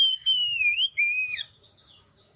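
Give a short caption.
Oriental magpie-robin singing: three loud, clear whistled phrases, each a long high note sliding slowly downward and ending in a short lower note, with soft, quiet notes between the phrases.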